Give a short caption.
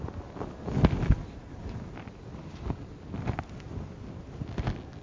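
Scattered low thumps and rustles of a person moving about.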